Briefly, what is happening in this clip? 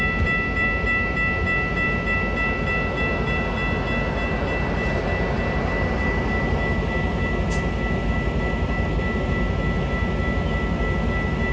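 Metra bilevel commuter train cars rolling past at close range: a steady rumble and clatter of wheels on rail.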